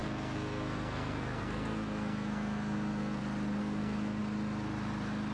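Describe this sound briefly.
Craftsman riding mower's engine running at working speed while mowing grass with the deck engaged.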